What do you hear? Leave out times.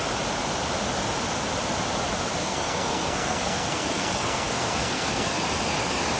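Waterfall rushing in a steady, even wash of falling water, growing gradually louder.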